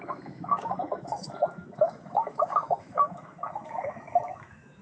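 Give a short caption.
Water trickling and dripping into the bowl of a small garden water feature.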